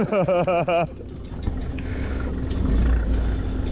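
Small fishing ferry's engine running as the boat pulls away from the breakwater, its low rumble swelling about three seconds in. A voice calls out during the first second.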